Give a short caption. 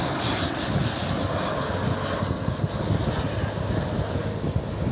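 Steady driving noise of vehicles on the move: engine and road noise from close behind and alongside large coaches on the highway.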